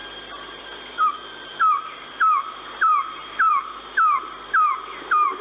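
Philippine trogon calling: a run of eight loud, short notes, each sliding sharply down in pitch, evenly spaced at a little under two a second, starting about a second in.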